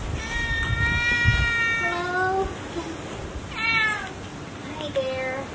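Domestic cat meowing three times: a long drawn-out meow that drops in pitch at the end, then two short meows.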